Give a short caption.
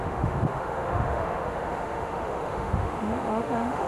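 Wind rushing on the microphone, with the soft hoofbeats of a horse trotting on an arena surface.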